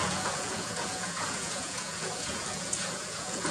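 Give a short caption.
Hydraulic excavator's diesel engine running as a low, steady drone under a constant rushing noise, with a few brief louder scrapes.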